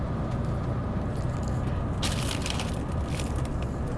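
Steady low rumble inside a moving passenger vehicle, with a few short rattles and clicks about two seconds in and again a little later.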